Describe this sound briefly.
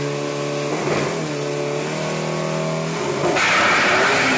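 Race-prepared Isuzu pickup engine running at a steady pitch that steps up and down, amid crowd chatter.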